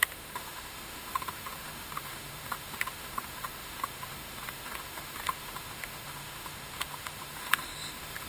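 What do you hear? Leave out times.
Raindrops tapping on the GoPro's plastic housing in light rain: faint, scattered, irregular ticks.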